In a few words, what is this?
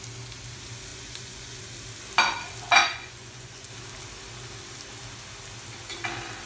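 frying pan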